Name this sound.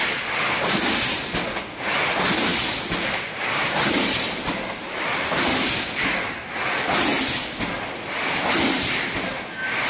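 thermoforming machine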